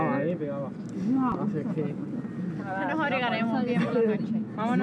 København, Denmark - The small mermaid
Posed on a rock, the little mairmaid is the symbol of the Copenhagen city. A lot of tourists are trying to make a selfie, while jostling themself unceremoniously. This is the daily nowadays tourism. A friend said me that Den Lille Havfrue (the name in Danish) is a tourist trap, but he said more : it's a black hole ! It was true.
15 April, 14:00